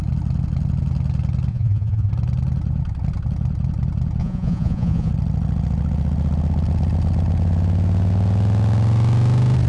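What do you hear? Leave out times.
Harley-Davidson Softail's 124 cubic inch S&S Evo V-twin running on the move, a steady low pulsing rumble.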